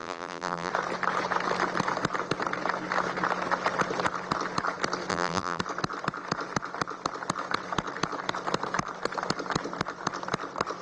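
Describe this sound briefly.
An audience applauding steadily through a long, unbroken round of clapping, with a faint low hum underneath.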